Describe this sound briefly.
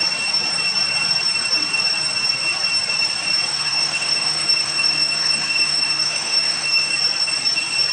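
Steady high-pitched insect drone, a constant tone with a higher overtone, over an even hiss.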